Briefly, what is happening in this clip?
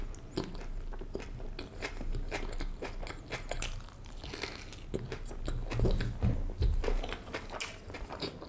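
A person biting into a soft tortilla wrap and chewing it with the mouth close to the microphone, a steady stream of many short mouth clicks.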